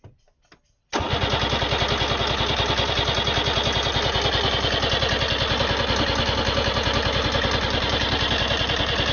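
Trabant 601's two-cylinder two-stroke engine being cranked by a newly fitted starter motor, turning over with a fast, even pulsing but not firing. The cranking starts suddenly about a second in.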